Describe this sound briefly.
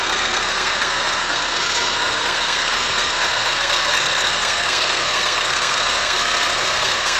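Diesel engine of a Scania crane truck running steadily, powering the crane.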